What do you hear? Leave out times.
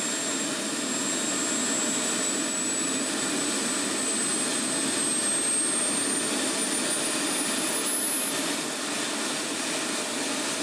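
Model jet turbine running on a test stand: a steady rushing noise with a high whine.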